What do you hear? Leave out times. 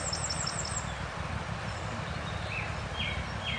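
Songbirds calling.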